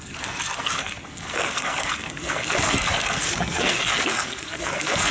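Water splashing and sloshing as a person wades through shallow, muddy water, the splashes coming in irregular bursts and growing louder about halfway through.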